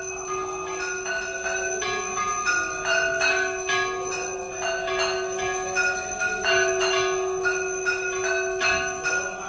Sewak Nagar, Gwalior, Madhya Pradesh, Inde - Hanuman temple
A ceremony dedicated to Hanuman.
Gwalior, Madhya Pradesh, India, 24 October